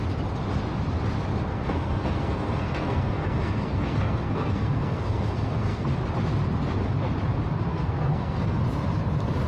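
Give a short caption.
Freight cars of a mixed freight train, mostly tank cars, rolling past: a steady rumble and clatter of steel wheels on the rails.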